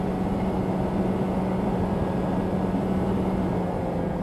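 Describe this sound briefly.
Polaris two-stroke snowmobile engine running steadily at trail speed under a wash of track and wind noise.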